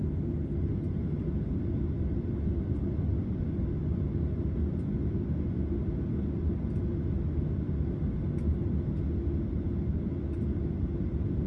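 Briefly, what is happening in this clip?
Steady engine and airflow noise heard inside the cabin of a Boeing 737-800, whose CFM56-7B jet engines run at a constant setting. A few faint steady tones sit over the hum, and nothing in it rises, falls or changes.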